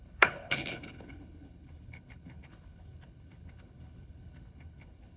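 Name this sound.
pen writing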